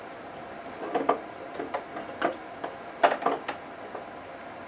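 Scattered clicks and knocks from handling and unlatching an ultrasound probe's connector on a GE Vivid i portable ultrasound machine during a probe hot swap, with a cluster a little past the middle and a final sharp click near the end.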